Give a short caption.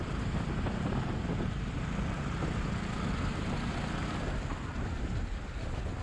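Bajaj Pulsar motorcycle riding along at a steady pace, its engine running under a steady, low rumble of wind on the microphone.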